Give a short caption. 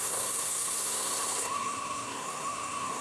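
Small lathe motor running with a steady whine.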